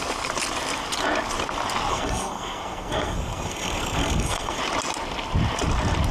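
Mountain bike rolling over a rough dirt trail: the tyres run on dirt while the chain and other parts rattle and click over the bumps, with the sharpest clicks in the second half and a few dull low thumps.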